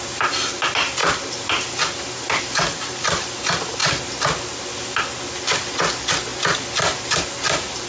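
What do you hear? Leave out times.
Knife chopping parsley on a wooden cutting board.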